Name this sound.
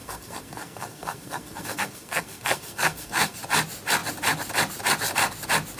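pen on paper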